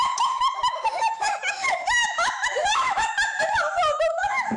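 High-pitched giggling and laughter in quick bursts, starting suddenly and running on.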